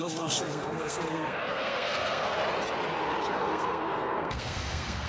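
Amateur phone-camera war footage: a voice at first, then, nearly four and a half seconds in, a sudden deep rumble of a large explosion that carries on, heard through a phone's microphone.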